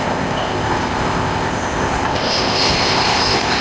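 Articulated city bus pulling away, its engine running steadily under street traffic noise, with two short clicks in the second half. The sound cuts off abruptly just before the end.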